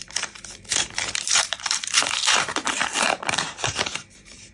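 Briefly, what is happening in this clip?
A Panini Adrenalyn XL trading-card booster pack being torn open by hand.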